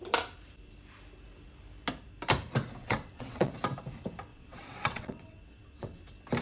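Stainless steel pots and their glass lids clinking and knocking as they are handled and stacked on a cabinet shelf: about a dozen irregular sharp knocks, each with a short ring.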